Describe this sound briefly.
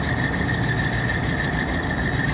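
Diesel engines of main battle tanks running steadily as the tanks move at low speed, with a steady high whine over the low engine rumble.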